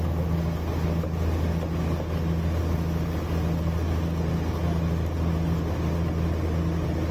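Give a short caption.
Large band sawmill's machinery running without cutting: a steady low hum with a regular throb.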